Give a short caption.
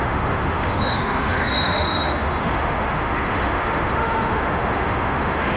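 Steady outdoor background rumble of open-air ambience.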